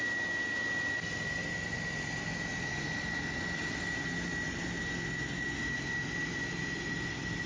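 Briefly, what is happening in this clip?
A pickup truck's engine running.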